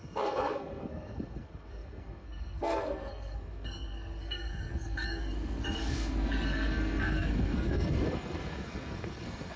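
Union Pacific SD70ACe diesel locomotive sounding its horn in two short blasts, the second about two and a half seconds after the first. The deep rumble of its diesel engine and wheels then builds as it passes close, loudest about eight seconds in, with a few short high-pitched tones over it.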